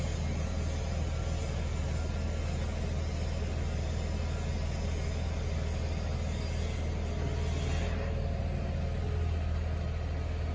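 A steady low mechanical hum, like an engine running at idle, under a haze of noise.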